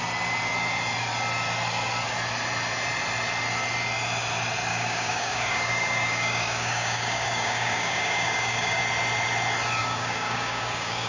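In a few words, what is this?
hair dryer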